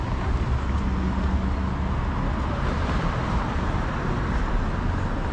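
City street traffic: a steady low rumble of motor vehicles, with a swell of noise about three seconds in as traffic goes by.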